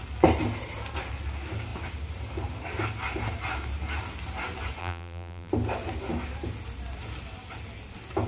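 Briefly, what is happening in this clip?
A spatula scraping and stirring thick milk peda dough around a nonstick frying pan.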